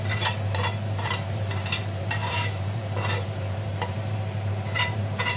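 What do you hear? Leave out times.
Metal tongs and a spoon scraping and clicking against a ridged grill pan as leftover fried garlic and sauce are scooped out. Irregular clicks and scrapes run throughout over a steady low hum.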